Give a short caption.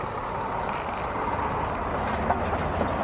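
Scania R440 cement mixer truck driving past, its diesel engine running as a steady noise that grows gradually louder as the truck nears.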